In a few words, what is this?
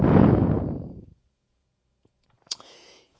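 sigh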